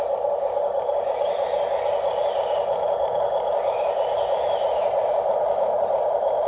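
A steady, even hum-like hiss throughout, with the small electric motor and gearbox of a WPL RC military truck whining in two short spurts, about one and a half seconds in and again about four seconds in, as it drives across the sand.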